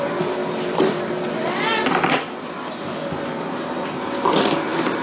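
Cardboard hat box handled on a table: a sharp knock about a second in, a short rising squeak, then a louder bump a little after two seconds, with a lighter scrape of the box flap near the end.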